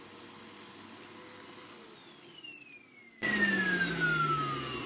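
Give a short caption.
Morphy Richards Perform Air Pets Cyclonic bagless cylinder vacuum running with a steady motor whine and strong suction, now that its hose is cleared of a blockage.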